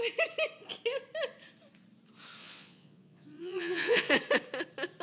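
A woman laughing in short, broken bursts: a first run of laughs, a breathy exhale, then a longer run of laughter near the end.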